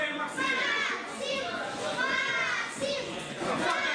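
High-pitched children's voices shouting and calling out, several separate shouts one after another.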